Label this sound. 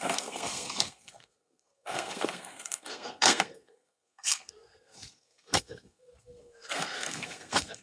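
soil sieving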